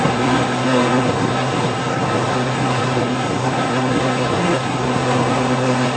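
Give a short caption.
The motor and propeller of an FPV flying-wing model plane, heard from the camera on board, running at a steady pitch under a rush of air.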